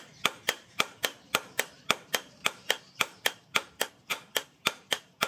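Hand hammer forging a red-hot sword blade on a steel post anvil: a steady rhythm of sharp metal-on-metal blows, about three a second.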